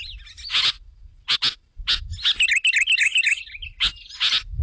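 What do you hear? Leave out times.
Sooty-headed bulbul calling loudly and without let-up.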